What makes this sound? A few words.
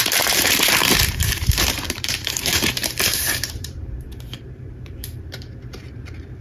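card wrapper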